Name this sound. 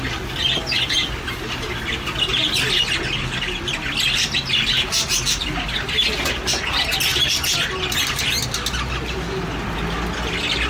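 birds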